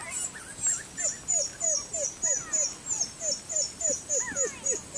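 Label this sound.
wild dog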